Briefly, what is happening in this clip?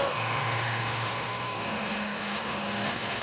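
Backpack brush cutter's small engine running at high revs while its cutting head sweeps grass down to the soil.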